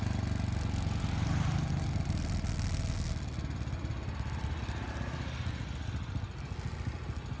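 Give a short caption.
Honda Win motorcycle's single-cylinder engine running as it is ridden, with wind noise on the microphone.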